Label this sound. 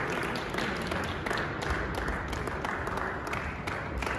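applause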